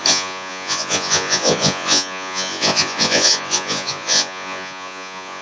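Typing on a computer keyboard: irregular key clicks in quick runs, stopping about a second and a half before the end.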